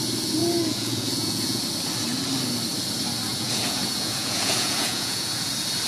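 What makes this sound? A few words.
engine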